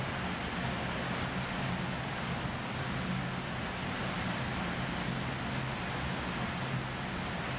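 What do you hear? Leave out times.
Steady loud roar of a glass factory's furnaces and fans, with a low hum underneath.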